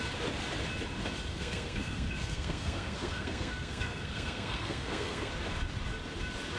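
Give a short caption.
Loaded coal hopper cars of a coal unit train rolling past at a grade crossing: a steady, dense rumble of steel wheels on rail. A grade-crossing bell rings over it, heard as thin high tones that come and go.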